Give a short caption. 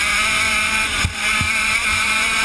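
The Honda CR80 two-stroke single-cylinder engine of a shifter kart at racing speed. Its revs climb and drop again and again as the kart accelerates down the straights and slows for the corners.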